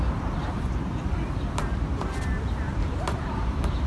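Outdoor waterside ambience: a steady low rumble with faint distant voices and a few sharp clicks.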